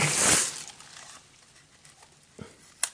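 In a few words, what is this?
plastic bag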